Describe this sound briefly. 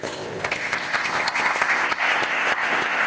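Audience applauding.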